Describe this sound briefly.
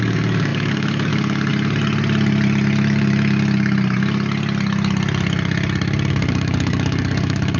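Honda Rebel motorcycle engine firing up and running.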